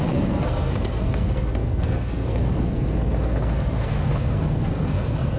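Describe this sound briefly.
Microburst storm wind gusting across a sailboat's cockpit with rain, the wind buffeting the microphone into a steady low rumble.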